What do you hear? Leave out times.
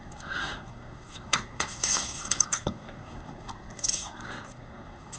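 Stainless steel motorcycle exhaust pipe being slid together and test-fitted by hand: quiet, scattered metal scrapes and clicks.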